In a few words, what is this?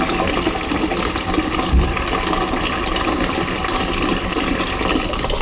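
water faucet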